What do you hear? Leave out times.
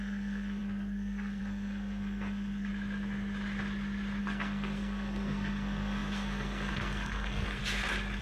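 A 16mm-scale narrow-gauge model train running on a tabletop track: a steady low hum under the clicking and rattling of the wagons' wheels over the rails.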